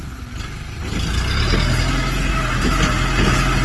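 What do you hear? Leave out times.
Farm tractor's engine running steadily while it pulls a disc plough through dry, clumpy soil.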